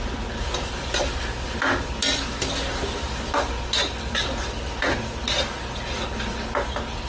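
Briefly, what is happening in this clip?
Metal spatula stirring thick tomato sauce into meat in a stainless steel wok, over a faint steady sizzle.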